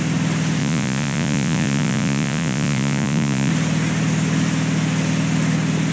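Tow boat's engine running with a steady low drone at constant towing speed, over the rush of the churning wake water.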